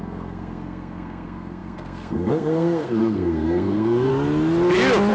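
Yamaha FZ6 Fazer's inline-four engine, fitted with a LeoVince exhaust, idles and then revs up about two seconds in as the motorcycle pulls away from a stop. Its pitch dips briefly, then climbs steadily as it accelerates.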